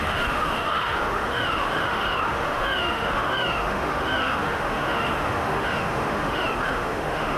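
A large flock of gulls calling all at once: many short, repeated cries overlapping in a constant chorus.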